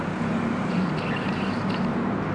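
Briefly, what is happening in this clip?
Steady background noise, even and unbroken, with no distinct events.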